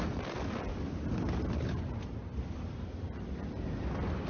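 Blast wave of the ammonium nitrate explosion at a port arriving: a sudden, very loud bang just after the start, followed by sustained loud rushing noise with scattered cracks and clatter as the shock hits the building and the phone is knocked about.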